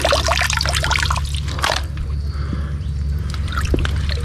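Water trickling and dripping with wet mud squelching at a mangrove mud crab hole, crackly and dense at first, then quieter. There is one sharp click or snap a little under two seconds in.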